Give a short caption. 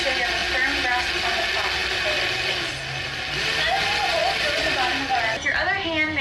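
Cordless drill running steadily, its bit grinding into the base of a ceramic pot; the hole is slow going. A voice talks over it.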